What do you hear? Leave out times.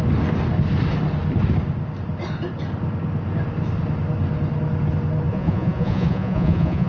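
Cabin sound of a VDL SB200 Wright Pulsar single-deck bus under way: the diesel engine drones steadily with road noise and a thin steady whine. The uploader describes the bus as limping, with bits of kickdown from its automatic gearbox.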